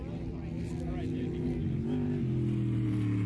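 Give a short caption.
Dune buggy and sand rail engines running hard across open sand, their drone rising and falling in pitch as the vehicles pass.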